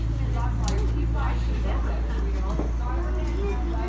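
Indistinct voices talking in the background over a steady low hum.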